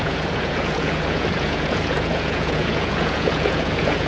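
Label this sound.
river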